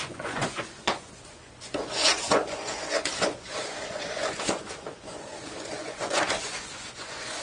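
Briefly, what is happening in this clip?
Scissors cutting through a large sheet of construction paper in a quick run of repeated snips, with the paper rustling as it is turned.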